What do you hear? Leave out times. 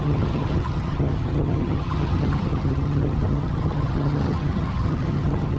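Steady wind noise buffeting the microphone of a camera riding in a moving car, over the rumble of the car travelling on the road.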